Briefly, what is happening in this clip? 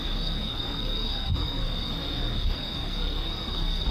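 Crickets chirping in a steady, continuous high trill.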